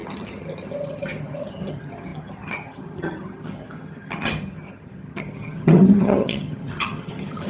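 Water poured from a plastic jug into a bottle, the pitch of the filling rising over the first couple of seconds. Scattered clinks and knocks of kitchenware follow, with one louder clunk about six seconds in.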